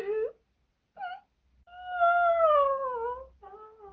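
A young woman's wordless vocal reaction, gushing and overcome rather than in distress: short squeaks, then a long whimper that falls steadily in pitch, and another short squeak near the end.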